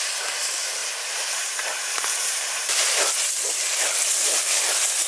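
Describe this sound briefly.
Duck meat frying in hot oil in a pan.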